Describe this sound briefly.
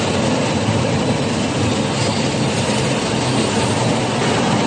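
1000 mm flexographic printing machine running, with its rollers turning, the printed web feeding through and its drying fans on: a steady, even mechanical noise.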